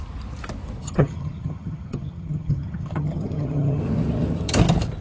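Minivan side door being opened: a sharp click about half a second in, then a rumbling slide that builds to a loud clunk near the end.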